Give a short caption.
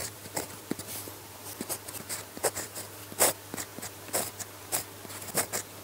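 Fountain pen nib scratching on paper: a quiet run of short, irregular pen strokes as Korean characters are handwritten.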